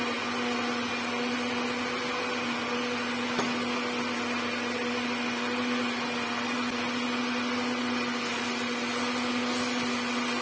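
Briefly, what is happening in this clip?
A steady electric motor hum runs throughout, over a faint even hiss.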